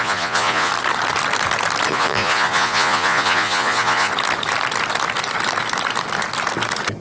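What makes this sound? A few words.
applause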